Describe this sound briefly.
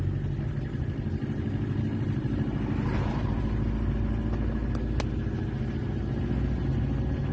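Peugeot XD3 four-cylinder diesel engine in a Peugeot 404 pickup running on the move, heard from inside the cab.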